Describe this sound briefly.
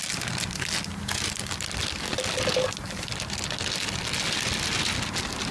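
Plastic slider-zip food bag crinkling and crackling as it is handled and its slider is drawn along to close it, making many small irregular crackles.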